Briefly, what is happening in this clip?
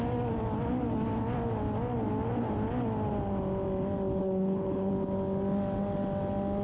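Honda F20C 2.0-litre four-cylinder engine in a classic hydroplane running hard at racing speed, over the hiss of spray and wind.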